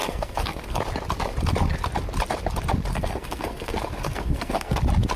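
Horse hooves clip-clopping on a hard dirt trail under a rider, an irregular run of sharp clicks. Two low rumbles come about one and a half seconds in and again near the end.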